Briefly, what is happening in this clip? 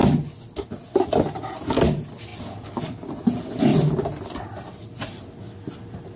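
Packing tape being ripped off the seam of a large cardboard box.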